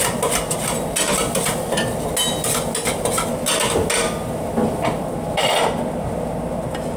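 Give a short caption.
Metal spatula scraping and knocking on a stainless steel flat-top griddle in irregular clusters of sharp strokes.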